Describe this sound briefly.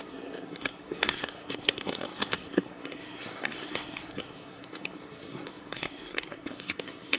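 Thin ice over a frozen puddle cracking and crunching under a toddler's feet.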